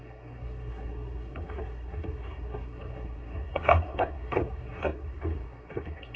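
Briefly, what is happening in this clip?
Tap water running steadily from a kitchen faucet into a sink while dishes are rinsed, with scattered knocks and clatters of bowls and containers being handled and set down.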